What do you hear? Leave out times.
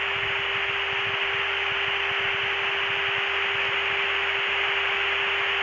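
Steady radio static hiss on the cockpit radio audio, with one constant low hum tone running under it.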